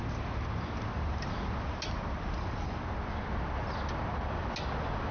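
Steady outdoor background noise with a low rumble, broken by a few sharp clicks, the loudest about two seconds in and near five seconds.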